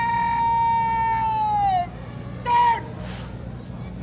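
A parade commander's shouted drill word of command: one long, drawn-out call that falls in pitch at its end, followed less than a second later by a short, sharp second call.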